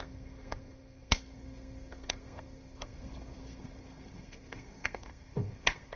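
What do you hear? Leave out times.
Scattered light plastic clicks and taps as a small flathead screwdriver pries the plastic locking tabs of a Bosch dishwasher control module loose, with about four sharper snaps standing out. A faint steady hum sits underneath.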